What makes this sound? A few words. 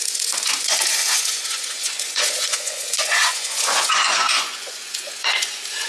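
frying egg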